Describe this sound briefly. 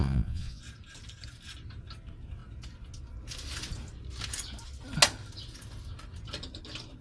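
Irregular clicks, knocks and rustles of hands and small metal parts at a metal jeep dashboard, as the two locks behind the temperature gauge are undone and the gauge is worked loose.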